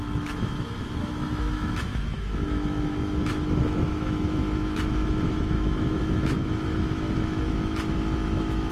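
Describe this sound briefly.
Sport motorcycle engine running steadily at cruising revs, its note rising slowly.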